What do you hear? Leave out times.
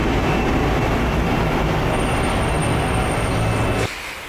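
City street traffic with a bus passing close by, a steady low engine rumble.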